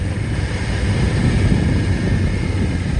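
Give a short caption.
Motorcycle engine running under way.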